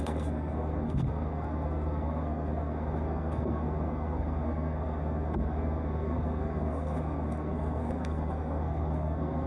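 A deck of round oracle cards handled and set down on a tabletop: a few light taps and knocks, the loudest a dull thump about a second in, over a steady low hum.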